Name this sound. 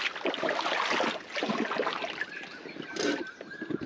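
water splashing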